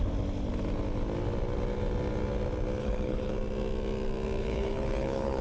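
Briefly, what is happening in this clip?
Motorcycle engine running flat out at road speed under heavy wind rumble on the microphone.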